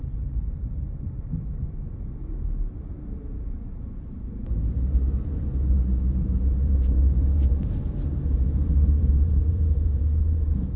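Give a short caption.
Car driving on the road.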